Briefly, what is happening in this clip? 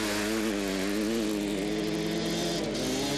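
Enduro dirt-bike engines running hard, revving up and down as several motorcycles ride past.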